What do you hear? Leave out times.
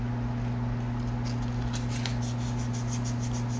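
Sandpaper rubbed by hand over the painted end of a fishing rod blank in quick repeated strokes, scuffing the paint so epoxy will grip.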